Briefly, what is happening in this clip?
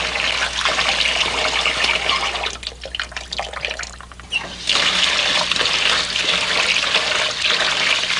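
Water running steadily from a kitchen tap into a sink.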